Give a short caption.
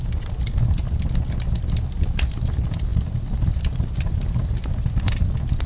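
Wood fire crackling in a fireplace: irregular sharp snaps and pops over a low steady rumble of the burning logs.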